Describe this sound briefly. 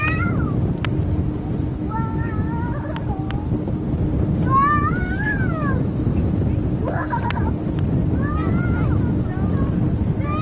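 Gulls calling again and again, short rising-and-falling cries, over the steady low drone of the tour boat's engine and wind.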